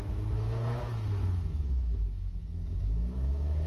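2.5-litre four-cylinder Ford Duratec with individual throttle bodies, revved off idle to around 3,000 rpm. The note rises during the first second, drops back, then climbs again near the end. The revs are held up so the variable cam timing starts advancing.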